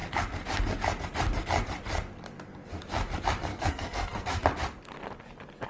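Zucchini being grated by hand on a grater: a run of rasping strokes, about three a second, with a short break about two seconds in, the strokes stopping about five seconds in.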